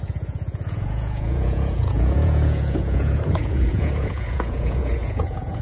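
SYM Woo 115 scooter's single-cylinder engine pulling the bike slowly up a rough, overgrown trail, getting louder about one and a half seconds in as it is given more throttle. A few short clicks come through near the end.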